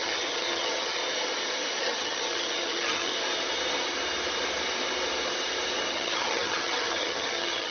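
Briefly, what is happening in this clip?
Electric mixer running steadily while whipping heavy cream.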